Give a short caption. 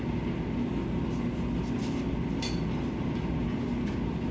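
Steady hum and whoosh of an electric blower fan running while a handheld powder coating gun sprays powder onto a part, with a few faint clicks along the way.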